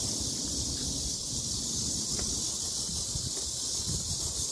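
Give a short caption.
Wind buffeting a phone's microphone in irregular low gusts, over a steady high hiss of wind through the trees.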